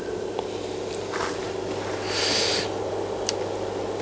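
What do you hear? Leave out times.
A few light clicks and knocks.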